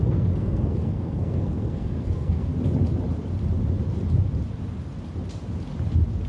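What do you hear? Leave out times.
Thunder rumbling over steady rain.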